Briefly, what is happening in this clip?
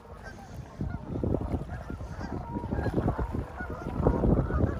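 A flock of Canada geese on the water honking repeatedly, many overlapping calls.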